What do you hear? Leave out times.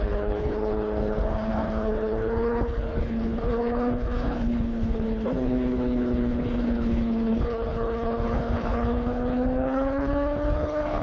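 2017 Honda CBR1000RR Fireblade's inline-four engine through a Toce Performance Razor Tip aftermarket exhaust, under way on the road.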